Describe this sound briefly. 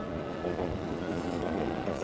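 A train running on the rails: a steady loud noise of wheels and running gear, with short high-pitched wheel squeals now and then.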